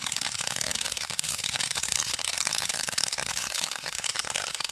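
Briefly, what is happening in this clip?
Consumer fireworks cake firing at close range: a dense, rapid crackle of shots and bursts.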